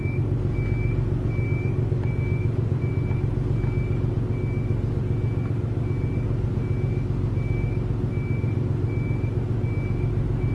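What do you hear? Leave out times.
Steady low diesel engine drone, the kind of hum a large moored ship's engines or generators make at berth.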